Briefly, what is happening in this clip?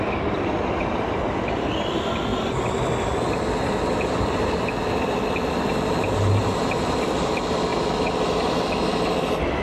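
Electric motors and gearboxes of radio-controlled model trucks and construction machines whining over a steady, dense mechanical din.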